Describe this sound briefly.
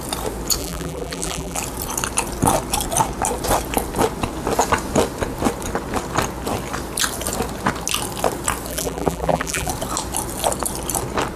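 Close-miked biting and chewing of roasted lamb leg meat: a steady run of sharp, wet mouth clicks and smacks.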